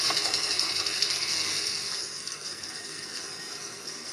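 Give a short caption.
A click.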